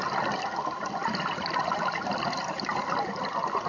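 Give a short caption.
A scuba diver's regulator breathing, heard underwater.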